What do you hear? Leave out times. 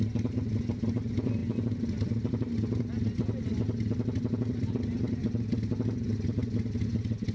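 Modified drag-race motorcycle engine idling steadily, its pitch holding level without revs.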